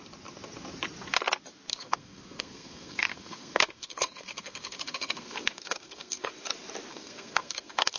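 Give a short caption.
Steel bolts and parts clinking and tapping as they are fitted by hand into a steel tow roller housing.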